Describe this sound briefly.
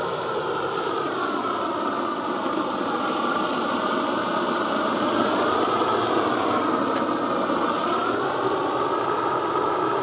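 Blowtorch with a long wand burning with a loud, steady rushing hiss, its tone sliding slowly up and down a few times as the flame is swept over a carved wooden pumpkin to scorch and seal the wood and burn off fuzzy fibres.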